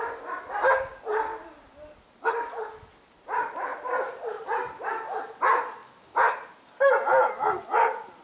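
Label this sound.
dog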